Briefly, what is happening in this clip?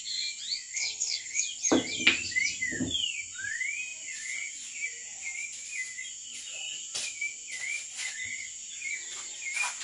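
Outdoor night chorus: a steady high insect trill with repeated runs of quick chirping calls. A few sharp clicks of pool balls being struck come through.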